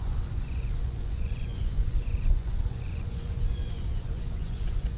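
A cricket chirping in short pulsed chirps about once a second, over a low steady rumble.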